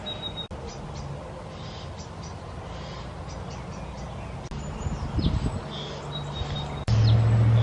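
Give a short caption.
Songbirds chirping and whistling in short scattered calls over a steady low outdoor rumble.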